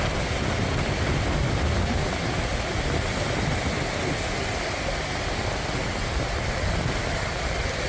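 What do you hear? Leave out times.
Small waves breaking and washing up a sandy beach: a steady surf hiss over an uneven low rumble.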